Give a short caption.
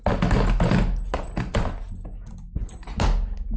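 A man laughing hard in a small room, with thumps and knocks as he moves about and bumps his chair and desk.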